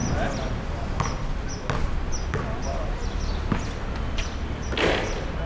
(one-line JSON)
{"title": "Perugia, Italia - people playing basket", "date": "2014-05-21 17:59:00", "description": "people playing basket, birds, traffic\n[XY: smk-h8k -> fr2le]", "latitude": "43.11", "longitude": "12.39", "altitude": "450", "timezone": "Europe/Rome"}